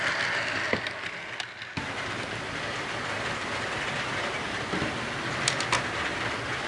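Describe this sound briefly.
HO scale model freight cars rolling past close by, their metal wheels clicking quickly over the track joints over a steady rolling hiss.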